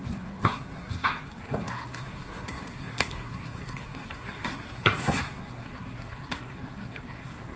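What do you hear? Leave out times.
Ground beef in sauce sizzling in a frying pan, with scattered knocks and scrapes as chopped mushrooms are pushed off a wooden cutting board and dropped into the pan.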